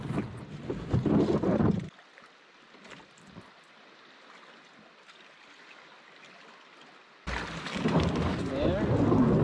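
Wind buffeting the microphone, with water sloshing and splashing as a canoe is tipped over and rinsed out in a river's shallows. The wind drops away after about two seconds and is back loud near the end.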